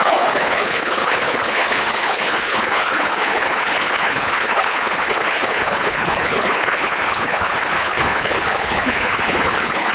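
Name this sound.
applause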